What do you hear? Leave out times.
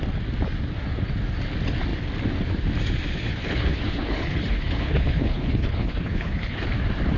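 Steady wind noise buffeting the camera microphone on a bicycle riding at about 32–45 km/h, over the rumble of its tyres on a dirt and gravel forest track.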